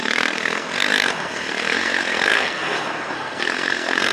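Yamaha motocross bike engine running hard under the rider, its pitch rising and falling as the throttle is worked and gears change, heard from a helmet-mounted camera.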